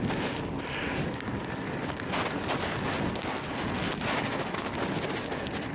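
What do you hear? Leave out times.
Bicycle tyres rolling over fresh snow, a steady noise dotted with many small clicks and knocks, mixed with wind on the action camera's microphone.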